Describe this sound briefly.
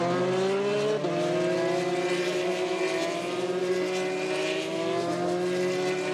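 Formula 3 cars' naturally aspirated V6 engines at full throttle, several at once, lapping past. Each engine note climbs and drops back at every upshift, over and over.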